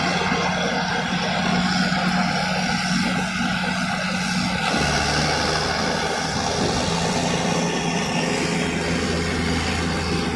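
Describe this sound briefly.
Crawler bulldozer's diesel engine running steadily as the dozer pushes earth with its blade.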